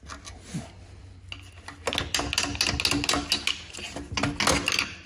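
Rapid metallic clicking and rattling of pliers working the governor springs and linkage on a Briggs & Stratton Intek engine, starting about one and a half seconds in.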